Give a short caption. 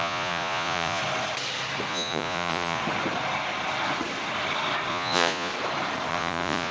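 Sharp, loud bangs of police firing during a street protest.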